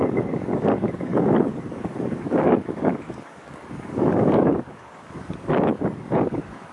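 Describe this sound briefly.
Strong wind buffeting the microphone in irregular gusts, with short lulls between them.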